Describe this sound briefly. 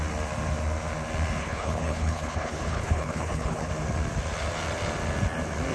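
X1400 industrial multirotor drone hovering, its electric motors and propellers giving a steady drone of several held tones.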